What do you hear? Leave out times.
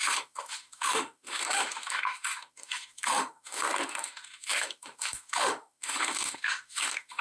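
Pink 'vinyl' (plastic-bag texture) slime being pressed, folded and squeezed by fingers.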